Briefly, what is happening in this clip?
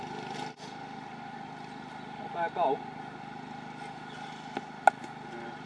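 Sharp cracks of a cricket bat striking the ball.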